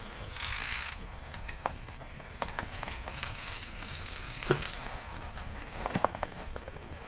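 Insects in the riverside forest, a steady high-pitched drone. A brief rushing noise comes about half a second in.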